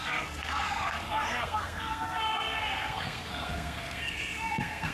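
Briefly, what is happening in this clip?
Distant voices of players and onlookers shouting and calling across an outdoor soccer field.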